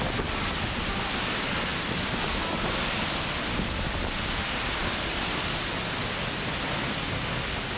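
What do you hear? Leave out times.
Loud, steady rush of a monsoon waterfall and its spray close by, with wind buffeting the microphone.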